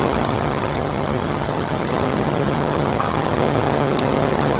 Avaiki Cave, Makefu, Niue - Avaiki Cave Atmos
June 2012